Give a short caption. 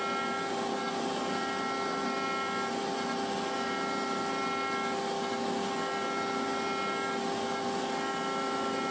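CNC router spindle running at high speed as its bit carves a wooden beam: a steady high whine with overtones over cutting noise, some tones pulsing as the bit works.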